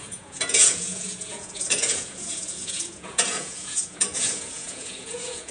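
A spatula scraping and stirring vermicelli as it roasts in fat in a steel wok, in irregular strokes about once a second, with a light sizzle underneath.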